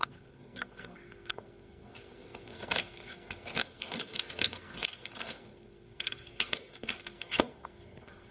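Bare fibreglass circuit boards clicking and clattering against one another as a handful is shuffled and dropped onto a pile, in two spells of quick clicks a few seconds apart, over a faint steady hum.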